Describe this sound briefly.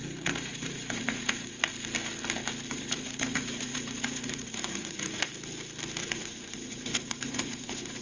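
Shielded metal arc (stick) welding arc burning on steel plate: a continuous dense crackle and spatter.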